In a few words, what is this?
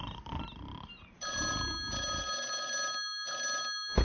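telephone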